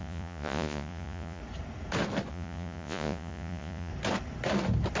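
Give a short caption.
Plastic soda bottles thrown out of a metal dumpster and landing on pavement, with knocks from inside the dumpster.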